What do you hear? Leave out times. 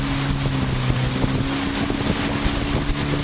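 A small boat's motor running steadily, with wind buffeting the microphone.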